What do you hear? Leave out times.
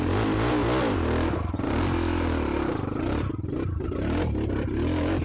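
Dirt bike engine revving hard under load while riding over a rocky trail.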